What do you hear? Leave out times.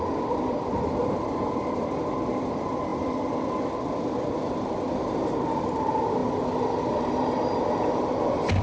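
Interior running noise of a 1984 UTDC Mark I SkyTrain car in motion, driven by linear induction motors.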